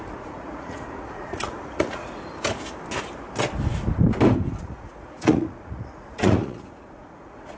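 A Toyota pickup's metal tailgate being unlatched and lowered, giving a series of clunks and knocks, loudest about halfway through.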